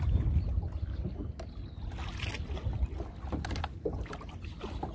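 Handling noises from a small boat as a fishing net is paid out into the river: scattered light knocks and splashes over a low rumble that eases off after the first second.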